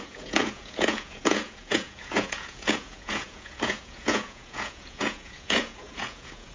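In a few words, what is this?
ice eating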